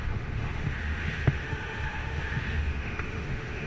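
Wind rushing over the camera microphone and the low rumble of a bicycle rolling on asphalt, with a few sharp clicks or knocks, the loudest about one and a half seconds in.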